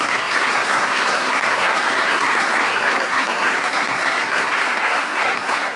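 Audience applauding steadily, many hands clapping, thinning near the end.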